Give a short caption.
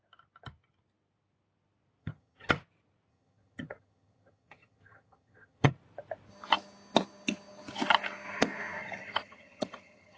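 Scattered small clicks and light taps of hand-soldering work on a small circuit board.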